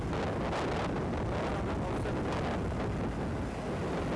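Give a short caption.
Loud, gusty wind buffeting the microphone from a moving bus, over the bus's road noise.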